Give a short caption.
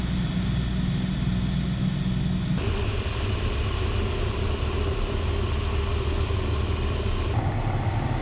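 Warbird piston engines heard in flight from onboard cameras: the F4U-4 Corsair's Pratt & Whitney R-2800 radial and the P-38 Lightning's twin Allison V-1710 V12s, a loud steady drone.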